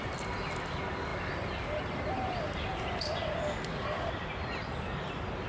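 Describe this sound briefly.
Steady outdoor background noise with a few faint bird calls and one or two sharp clicks.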